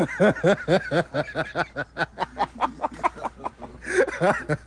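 A man laughing hard in a fast run of short laughs, about five a second, for some four seconds.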